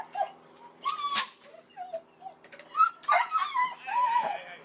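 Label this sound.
dog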